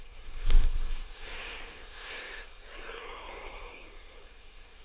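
A man sighing: a thump about half a second in, then a long breathy exhale that trails off with a faint falling voice.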